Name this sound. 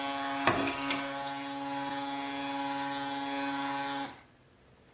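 stick blender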